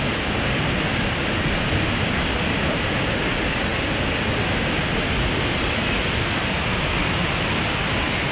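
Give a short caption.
Steady rushing of water from a tall mountain waterfall, an even, unbroken noise with no let-up.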